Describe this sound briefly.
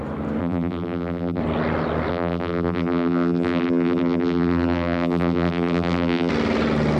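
Miles Magister's de Havilland Gipsy Major four-cylinder engine and propeller in a low flypast.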